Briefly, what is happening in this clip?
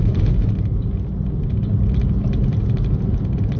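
Steady rumble of a vehicle's engine and road noise while driving up a mountain road.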